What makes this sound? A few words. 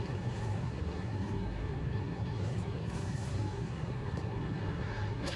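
safety razor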